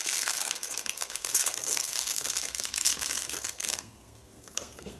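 A small packet wrapper crinkling and crackling as it is handled and opened by hand. It stops about four seconds in.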